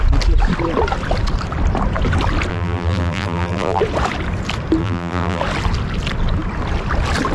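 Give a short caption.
Paddling on a river: scattered small splashes and drips of water from paddle strokes over a steady wash of moving water.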